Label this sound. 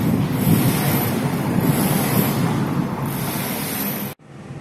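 construction site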